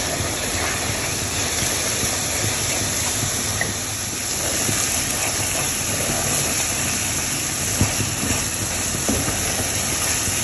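Onions and ground spices frying in oil in an aluminium pot, a steady sizzle, while a wooden spoon stirs through them with a few faint scrapes.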